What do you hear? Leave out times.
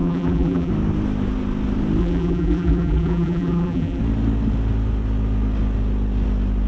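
BMW R nineT's boxer-twin engine running at a steady cruise under wind and road noise.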